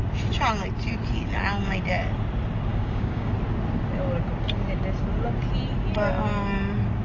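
Steady low road rumble of a moving car heard from inside the cabin, with short stretches of voice over it.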